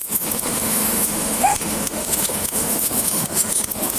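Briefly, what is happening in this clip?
Keys and small metal gear jangling and clinking steadily, close to a police body camera's microphone.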